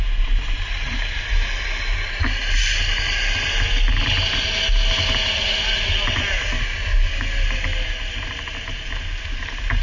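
Fire apparatus running with a steady low rumble, under footsteps and small knocks of a firefighter's gear moving over snowy ground, with a short hiss about two and a half seconds in. A truck's reversing beeper starts just before the end.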